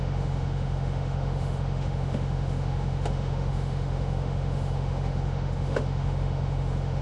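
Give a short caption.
Sewer jetter's engine running steadily at constant speed: a low, even drone with a few faint steady higher tones.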